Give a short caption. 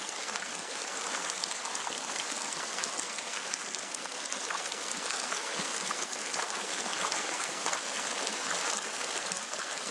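Shallow, rocky freestone stream running steadily over and between boulders: a continuous, even wash of moving water.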